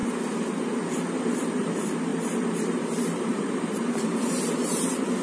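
Pencil scratching on paper in a series of short sketching strokes, the longest and loudest about four and a half seconds in, over a steady background hum.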